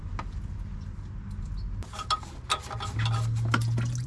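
Clicks and knocks of pliers on a spring hose clamp and the lower radiator hose being worked off, over a low rumble, with a loud steady low hum for under a second near the end.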